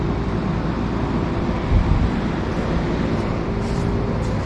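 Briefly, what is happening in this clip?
Steady whooshing drone of an electric shop fan running.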